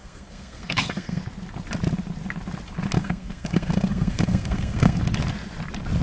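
Bicycle riding over a rough dirt and gravel path: a low rolling rumble with irregular rattles and knocks as it jolts over bumps, getting louder about half a second in.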